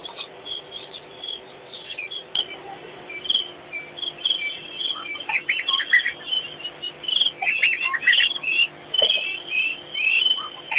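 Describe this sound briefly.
Many birds chirping and calling at dusk.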